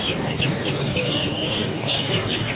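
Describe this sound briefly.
Desi (native-breed) chicks peeping: a fast, continuous run of short, high cheeps, a few drawn out into longer level notes, over steady background street noise.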